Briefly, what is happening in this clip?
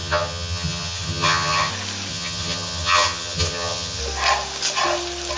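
Metal spoon scraping and knocking against a frying pan as fried onion and grated carrot are scraped out into a pot of soup.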